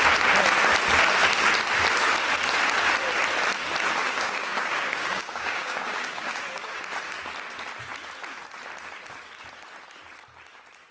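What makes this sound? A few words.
applause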